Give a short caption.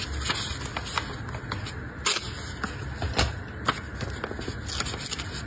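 Close-up hand handling of packaging: crinkling plastic wrap, paper rustling and being folded, and small taps and scrapes on a kraft cardboard box. The sound comes in irregular stretches with many small clicks.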